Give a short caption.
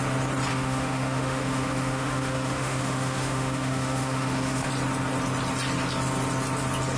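Fish steaks shallow-frying in hot oil in an iron kadai: a steady sizzle with a few sharp pops or clicks scattered through, over a steady electrical hum from the induction cooktop.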